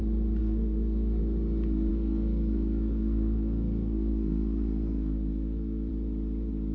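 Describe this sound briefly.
2022 Kawasaki Ninja ZX-6R's 636 cc inline-four, fitted with an M4 slip-on exhaust, idling steadily.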